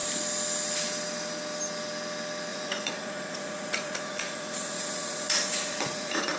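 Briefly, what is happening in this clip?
Dafra DRP760 air-hydraulic blind rivet tool setting 1/4-inch steel blind rivets.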